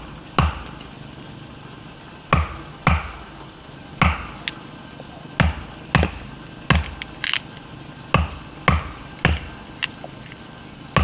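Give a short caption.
Batoning firewood: a wooden baton knocks repeatedly on the spine of a bushcraft knife set across small sticks on a chopping block, splitting them.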